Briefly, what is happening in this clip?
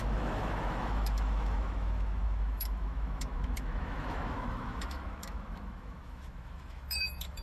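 Cars passing several times, each swelling and fading, over a low rumble, with scattered light metallic clicks and clinks from a hand tool working the rear brake caliper bolts.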